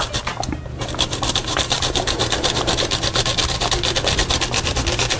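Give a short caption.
Garlic cloves grated on a fine stainless-steel rasp grater: a quick, even run of rasping strokes.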